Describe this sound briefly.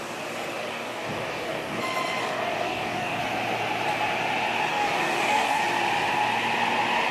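Kintetsu 22600 series limited express, coupled with a 12400 series set, pulling away from the platform: the electric traction motors whine, rising slowly in pitch and growing louder as the train gathers speed past.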